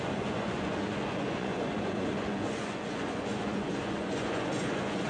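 Freight train autorack cars rolling past on steel rails: a steady noise of wheels on track over a low steady hum. Sharp clicks of wheels crossing rail joints set in about four seconds in.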